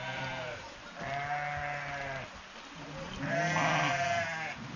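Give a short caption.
A flock of sheep and lambs bleating in their pen.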